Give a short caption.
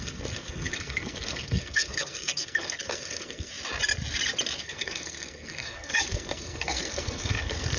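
Bicycle ridden over a rough dirt and gravel track: tyre and frame rattle with scattered sharp clicks, and wind buffeting the microphone in low gusts.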